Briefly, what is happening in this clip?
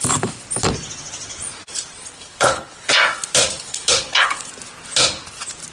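A hatchet chopping and splitting small pieces of wood on a wooden chopping block.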